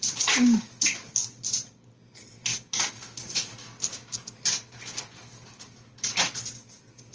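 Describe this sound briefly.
Close-up wet chewing and lip-smacking of a mouthful of chili cheese tater tots: a run of quick, irregular smacks and clicks.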